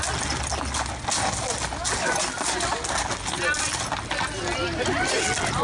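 A pair of Percheron draft horses walking on gravel, their hooves clopping and crunching in an uneven series of steps.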